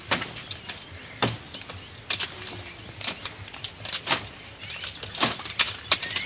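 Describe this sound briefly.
A blade lashed to a long pole chopping into the fleshy, spiny stems of a thor (Euphorbia) hedge.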